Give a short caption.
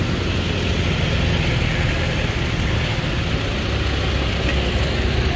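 Street traffic: a steady engine rumble from passing cars and motorcycles.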